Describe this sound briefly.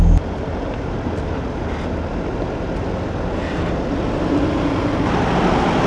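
Mazda BT-50 ute's engine running as it crawls up a steep rocky 4WD track.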